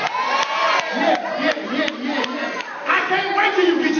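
Church congregation shouting and cheering in response to the preacher, many voices overlapping, with a few sharp hand claps.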